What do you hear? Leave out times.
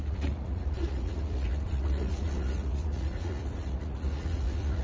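Steady low outdoor rumble with a faint hiss.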